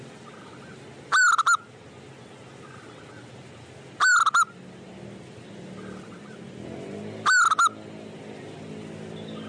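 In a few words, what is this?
dove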